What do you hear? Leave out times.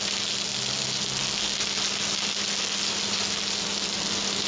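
Water hose spraying onto the floor.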